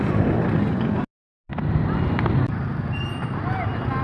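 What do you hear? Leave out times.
Indistinct background voices of a crowd over steady outdoor noise.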